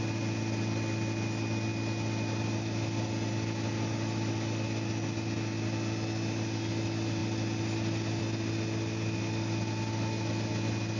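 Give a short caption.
Yuan Lung YL-15302-R+B CNC router running as it machines wood panels: a steady spindle whine over a constant low machine hum, with no breaks.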